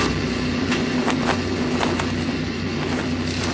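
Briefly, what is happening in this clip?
A steady low rumble with a constant droning hum underneath, and a few faint clicks.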